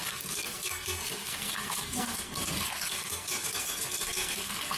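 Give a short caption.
Wire whisk beating eggs and tomato juice in a ceramic mixing bowl: a fast, uneven run of clinks and scrapes of the wires against the bowl.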